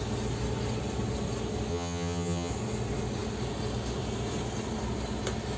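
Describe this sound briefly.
Steady buzzing hum of a honeybee colony clustered on an open-air nest, many bees buzzing at once.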